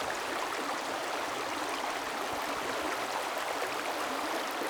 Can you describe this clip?
Soundscapes > Nature
Flowing river stream. Recorded on the Isle of Man, Glen Maye . Recorded with Rode NTG5, Tascam DR40.